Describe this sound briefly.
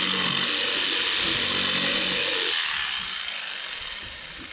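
Corded electric jigsaw cutting a curved profile through a sheet of OSB board.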